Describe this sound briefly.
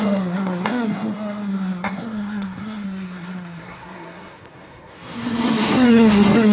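Lancia Delta Evo E1 hillclimb race car engine accelerating hard, revving high and dropping back through quick gear changes as the car passes and fades away.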